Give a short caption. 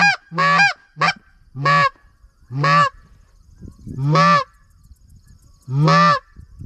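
Hand-blown goose call sounding a run of about fifteen short, loud honks.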